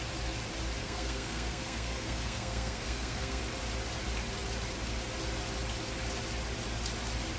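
Steady, even background hiss with a faint low hum, unchanging throughout: room tone.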